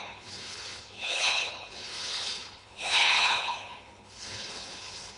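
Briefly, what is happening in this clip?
Forced, audible kata breathing of Tensho.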